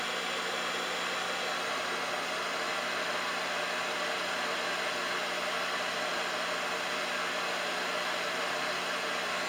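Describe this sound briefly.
Handheld hair dryer running steadily, a constant rush of blown air over a low motor hum.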